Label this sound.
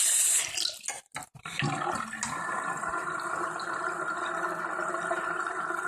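water tap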